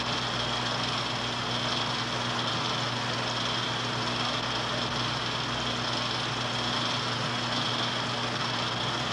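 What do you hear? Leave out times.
Film projector running: a steady mechanical whir with a low hum and a thin high whine.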